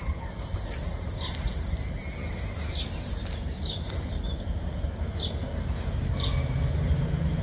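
Small birds giving short, high, falling calls about once a second over a fast, steady insect-like chirping. A low rumble builds toward the end, from a train in the distance.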